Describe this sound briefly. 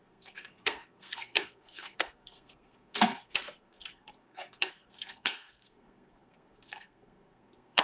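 Stack of Panini Mosaic football cards being flipped through by hand, the glossy cards sliding and snapping against one another in a quick run of short crisp swishes and clicks.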